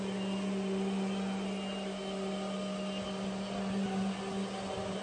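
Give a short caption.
A machine running with a steady hum at one pitch over an even hiss of air noise.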